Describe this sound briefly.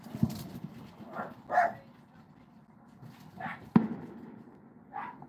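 Dogs barking in short, repeated barks, upset by fireworks going off. Two sharp firework bangs cut in.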